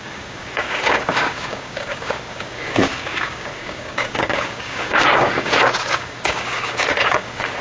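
Paper pages of a coloring book being handled and turned by hand: a string of short, soft rustles and slides, the loudest about five seconds in.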